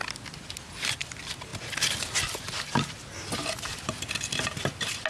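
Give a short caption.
Wooden sticks being handled and lashed together with a bark strip: scattered knocks of wood on wood, scraping and rustling of the tie.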